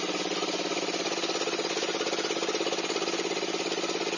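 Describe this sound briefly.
Homemade table saw's circular blade running steadily while ripping a mahogany board lengthwise.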